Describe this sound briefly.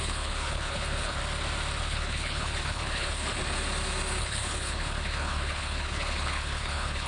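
Truck's diesel engine idling steadily, with a deep, even low hum.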